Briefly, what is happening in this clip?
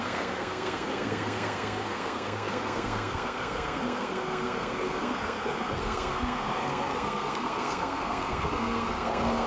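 Shallow, rocky stream flowing steadily.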